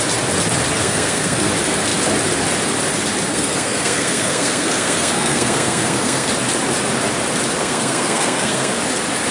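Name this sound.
rain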